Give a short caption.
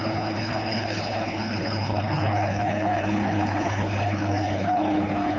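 The diesel engine of a heavily loaded Hino 500 truck runs steadily under load as it climbs slowly through a hairpin bend, with cars and motorcycles passing.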